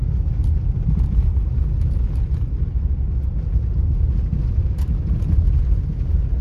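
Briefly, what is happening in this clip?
Steady low rumble of a car driving on a gravel road, heard from inside the cabin.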